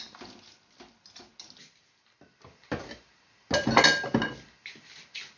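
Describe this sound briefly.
A metal spoon clinking and scraping against a glass bowl as food is mixed in it, in irregular knocks and clinks.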